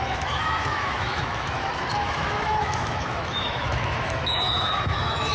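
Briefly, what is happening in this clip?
Indoor volleyball rally.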